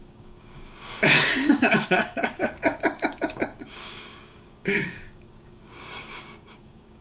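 A man's breathy laughter: a quick run of short, even huffs starting about a second in, and one more huff about five seconds in.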